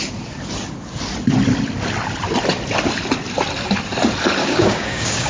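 A cane corso wading through shallow water, with small irregular splashes and sloshes from its legs. About one and a half seconds in, a single sharp splash as something drops into the water.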